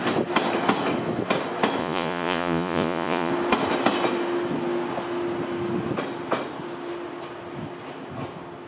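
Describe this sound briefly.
Seven-car 115 series electric train passing, its wheels clicking over rail joints in a steady clickety-clack.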